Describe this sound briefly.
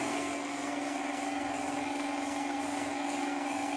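Small electric air compressor running steadily, supplying a paint spray gun.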